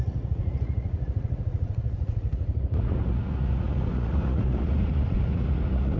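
Motorcycle engine idling with an even, rapid putter. About three seconds in it cuts abruptly to the motorcycle running along at speed, louder, with wind rushing over the microphone.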